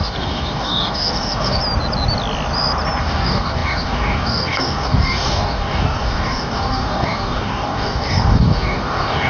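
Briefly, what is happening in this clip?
Several birds calling in the background.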